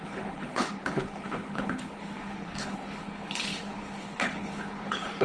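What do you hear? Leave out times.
Hard plastic enclosure parts clicking and knocking as they are handled and fitted together by hand.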